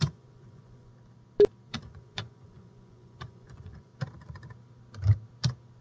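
Typing on a computer keyboard: a dozen or so separate keystrokes, one sharp and much louder about one and a half seconds in, over a faint low steady hum.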